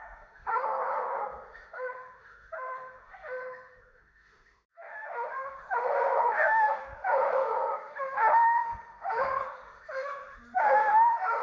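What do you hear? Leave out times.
Scent hounds baying in quick repeated bouts while trailing a wild boar through the cover.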